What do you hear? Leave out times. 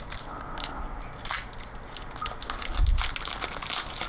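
Hockey card pack wrapper being torn open and crinkled.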